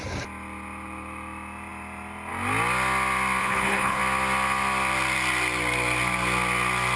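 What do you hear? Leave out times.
Kawasaki Brute Force 750 ATV's V-twin engine running and revving, its pitch rising and falling.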